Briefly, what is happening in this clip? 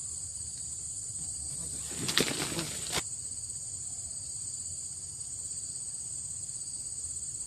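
Steady, high-pitched insect chorus.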